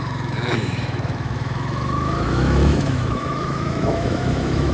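Motorcycle engine running, with the revs rising a few times as the bike moves off; it is loudest about three seconds in.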